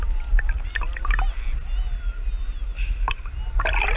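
Sea water sloshing and gurgling against a GoPro held at the surface, with a steady low rumble and scattered small splashes. A louder splash comes near the end as a wave washes over the camera.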